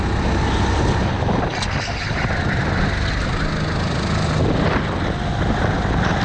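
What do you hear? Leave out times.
Onboard sound of a Sodi rental kart's engine running at racing speed, its pitch rising and falling with each straight and corner, under heavy wind noise on the microphone and the rattle of the chassis over the track. Nearby karts' engines are mixed in, with a couple of sharp knocks late on.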